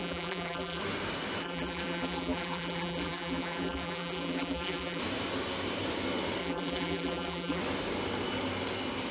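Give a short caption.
Robot vacuum running with a steady whirring hum, with a few sharp clicks and knocks now and then.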